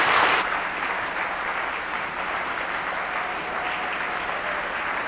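Audience applauding; the applause drops sharply about half a second in and carries on faintly and steadily.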